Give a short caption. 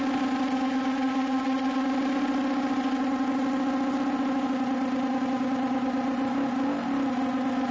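Quadcopter's electric motors and propellers running with a loud, steady drone, heard up close from a phone carried on the drone.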